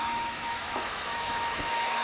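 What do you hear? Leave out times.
Small electric fan motor running.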